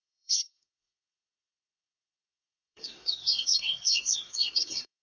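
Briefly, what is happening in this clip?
Yellow-bellied seedeater (papa-capim) singing in the fluted 'grego' style.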